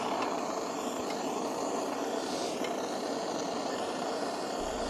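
Handheld propane torch burning with a steady hiss, its flame played over a small air-cooled diesel engine's head and intake to warm it for a cold start.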